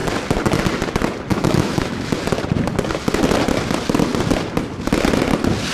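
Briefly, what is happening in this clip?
New Year's Eve fireworks going off on all sides.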